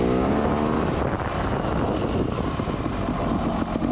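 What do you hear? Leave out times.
Sherco trials motorcycle engine under way, the throttle opened and eased off several times so its pitch rises and falls.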